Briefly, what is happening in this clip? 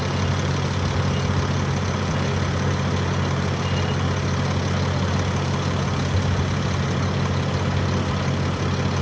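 Heavy vehicle engine idling, a steady low hum over street background noise.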